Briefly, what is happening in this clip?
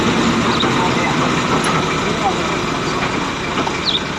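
Pickup truck engine idling, with people talking around it.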